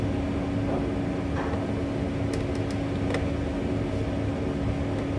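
Steady mechanical hum with a single steady tone, like a running fan or appliance, under a few faint light clicks from hand work with a screwdriver on a cabinet door hinge, about one, two and three seconds in.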